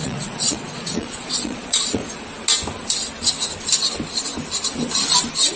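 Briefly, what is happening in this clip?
A utensil scraping around the inside of a round metal cake tin to loosen a baked cake from the sides.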